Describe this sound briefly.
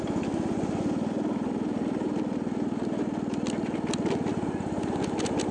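Small engine of a ride-on miniature train's locomotive running steadily.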